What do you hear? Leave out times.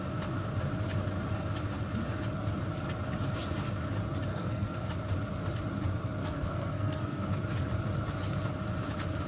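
Steady hum of a workshop machine's electric motor running.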